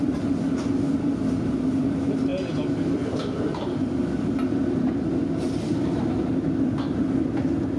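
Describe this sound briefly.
Steady, loud roar of a commercial gas wok range and its kitchen extraction, with a few sharp metal clanks from the wok and ladle.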